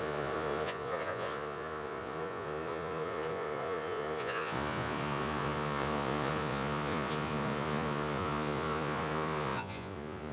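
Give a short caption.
Steady traffic and street noise around a roadside food cart, with a few light clinks of metal utensils on plates and pots.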